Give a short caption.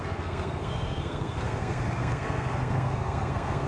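Sattu-stuffed litti (kachori) deep-frying in a kadhai of hot refined oil, a steady even sizzle, over the low rumble of street traffic.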